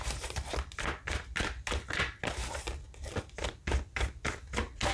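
A tarot deck being shuffled by hand: a run of soft, irregular card clicks and rustles, with a louder flurry about four and a half seconds in.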